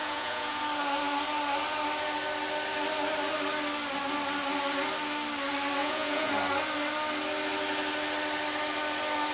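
Propellers on the end of a cantilevered camera rod spinning steadily, lifting it: a whir of several steady tones over an airy hiss, wavering slightly in pitch.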